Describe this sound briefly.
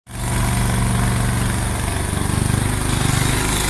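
Small gasoline snowblower engine running steadily while throwing deep snow.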